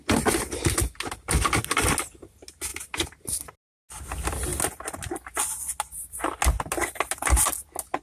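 Plastic center-console trim around the gear shifter of a 1997 Honda Accord being wiggled and pulled loose by hand, a string of irregular clicks, knocks and rustles as its clips give.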